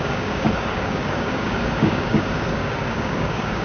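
Steady background din, with three short dull knocks of a broad cleaver cutting through bluefin tuna meat onto a wooden cutting table, the last two close together.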